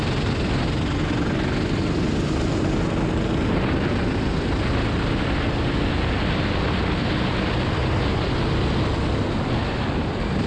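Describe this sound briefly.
Loud, steady engine noise from racing vehicles, with one engine's tone slowly rising in pitch now and then.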